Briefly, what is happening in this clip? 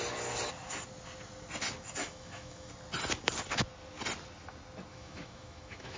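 Vevor belt/disc sander running while a small steel part is pressed to the belt to grind off burrs.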